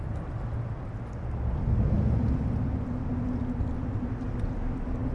under the Praterbrucke, Vienna
under the Praterbrücke